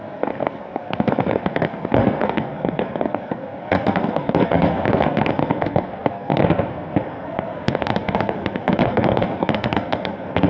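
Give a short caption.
Aerial fireworks shells bursting in rapid volleys of sharp cracks and bangs, with short lulls between the volleys.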